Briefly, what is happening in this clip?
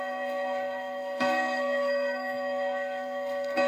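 English dual-chime mantel clock striking the hour.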